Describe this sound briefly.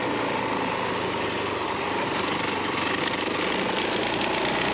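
Honda CRF450L's single-cylinder four-stroke engine under way on a dirt track, its pitch rising and falling as the rider works the throttle and shifts through the gears, over a steady rush of wind and tyre noise.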